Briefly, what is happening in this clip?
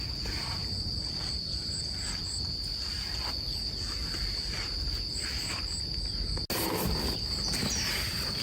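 Insects trilling steadily outdoors in one high, unbroken tone.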